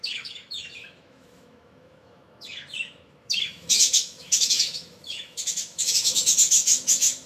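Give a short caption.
A flock of budgerigars chirping in quick, irregular bursts of short high calls.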